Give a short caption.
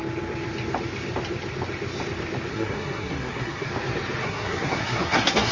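Interurban tram running along its track, seen from the driver's cab.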